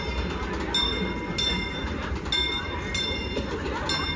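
Disneyland Railroad steam locomotive ringing its bell in steady strokes, a little faster than once a second, as the train moves through the station, over the low rumble of the train running and crowd chatter.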